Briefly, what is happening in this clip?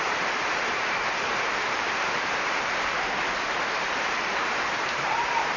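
A large theatre audience applauding steadily, a long unbroken ovation of many hands clapping at an even level.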